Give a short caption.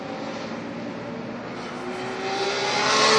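GT3 race cars accelerating hard past one after another, each engine climbing in pitch through the gears with a sharp drop at every upshift, swelling and fading as it goes by.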